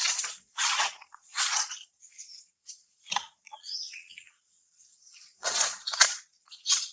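Dry leaf litter crunching and rustling in irregular short bursts as the monkeys shift about on it, over a faint steady high hiss.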